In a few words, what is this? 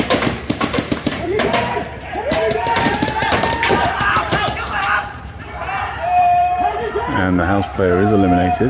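paintball marker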